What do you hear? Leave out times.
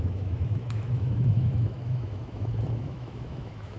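City street ambience: a low, wavering rumble.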